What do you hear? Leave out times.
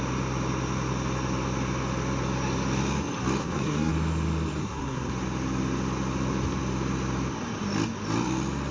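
Heavy diesel engine of earthmoving machinery running under changing load.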